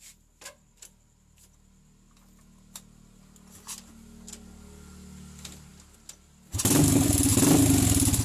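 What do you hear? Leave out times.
A few faint clicks.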